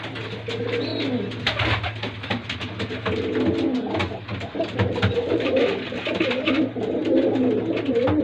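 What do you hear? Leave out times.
A flock of domestic fancy pigeons cooing continuously, many coos overlapping, with scattered sharp clicks throughout.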